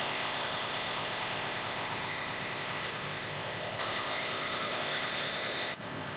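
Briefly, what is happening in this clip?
Two-stroke racing kart engine running at a steady speed, a continuous buzz that does not rev up or down.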